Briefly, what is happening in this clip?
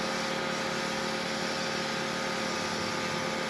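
Portable pressure washer running with its foam lance spraying.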